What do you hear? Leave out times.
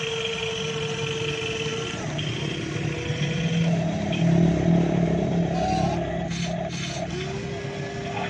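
Electric motors of a radio-controlled Kobelco SK200 model excavator whining as it swings its boom and moves its arm and bucket. The whine comes in short spells that start, stop and bend in pitch.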